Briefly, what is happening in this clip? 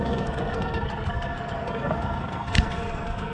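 Small boat's engine idling steadily, a constant engine hum under a low rumble.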